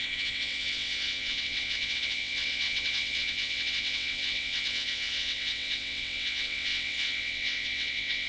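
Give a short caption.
Quantum ProDrive LPS 230 MB hard drive seeking with a rapid, continuous clatter of fine ticks over a steady high whine, busy reading while the computer boots.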